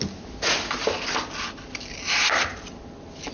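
Kitchen knife dicing a peeled apple on a plastic cutting board: several irregular chops, the loudest about two seconds in.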